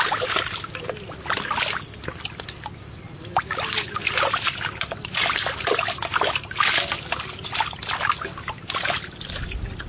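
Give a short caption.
Muddy water being scooped and poured out with a small metal bowl, splashing and trickling in irregular bouts, with hands working through wet mud.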